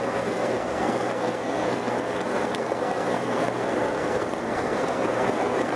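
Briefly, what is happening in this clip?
Tecnam P92 ultralight's engine and propeller heard from inside the cabin during takeoff.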